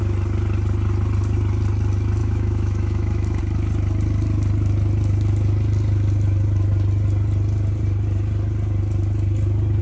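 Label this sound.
outboard motor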